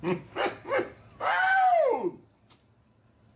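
A man laughing: three short bursts of laughter, then one longer high-pitched laugh that falls steeply in pitch.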